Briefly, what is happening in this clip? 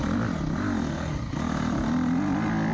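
Motocross dirt bike engine being ridden hard, the revs rising and falling again and again as the throttle is opened and rolled off through the gears and corners.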